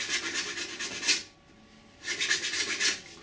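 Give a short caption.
Small hand file rasping along a welded seam on a 3D-printed ABS plastic part in quick back-and-forth strokes, dressing the weld flush. The strokes come in three bouts.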